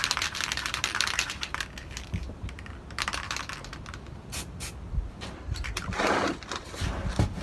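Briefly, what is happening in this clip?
Aerosol can of primer spraying onto a car's bare repaired bodywork in short bursts of hiss.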